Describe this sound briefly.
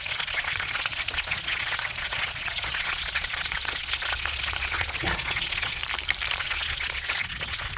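Chicken leg quarters and butter frying in pans over a wood fire.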